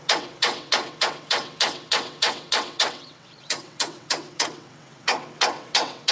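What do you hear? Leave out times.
Small sledgehammer striking a steel punch against a 2009 Toyota Tacoma's front steering knuckle.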